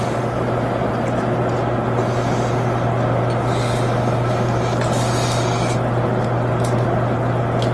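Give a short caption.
A man breathing hard while doing push-ups.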